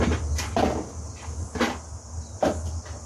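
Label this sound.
engine parts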